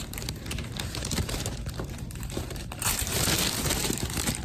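Paper liner on a doctor's exam table crinkling as a baby shifts and plays on it. Small scattered rustles, with a louder crinkle about three seconds in.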